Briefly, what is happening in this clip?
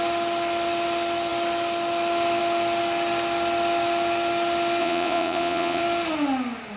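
Grizzly belt sander running with a steady hum while a kitchen knife blade is ground on the belt to reprofile it, three short passes each adding a hiss of steel on the abrasive.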